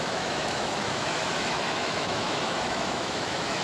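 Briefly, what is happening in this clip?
Steady roar of an indoor ice rink's background din, an even wash of noise with no distinct events standing out.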